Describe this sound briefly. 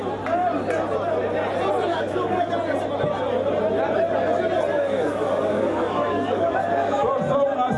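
Crowd chatter: many people talking over one another in a hall, at a steady level, with a constant low hum underneath.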